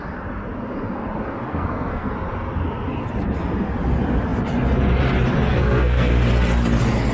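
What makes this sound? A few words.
traffic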